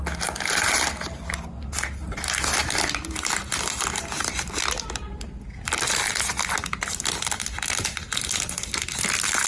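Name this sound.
packaging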